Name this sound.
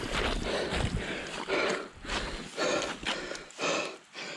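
breathing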